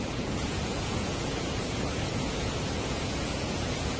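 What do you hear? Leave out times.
Mountain stream running high in the rainy season, white water cascading over boulders in a loud, steady rush with no letup.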